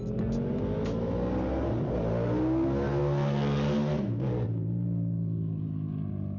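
2021 Ducati Panigale V4 accelerating away through its Termignoni 4 USCITE four-outlet exhaust. The engine note climbs in pitch and falls back twice, about two and four seconds in, then fades near the end.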